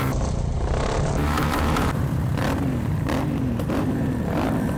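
Motorcycle engine running while riding, its note rising and falling several times with the throttle, under loud wind noise on the microphone.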